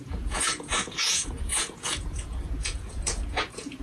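Close-miked mouth sounds of someone eating a handful of rice and stewed pork trotter: an irregular run of wet lip smacks and chewing clicks, loudest in the first two seconds and lighter after that.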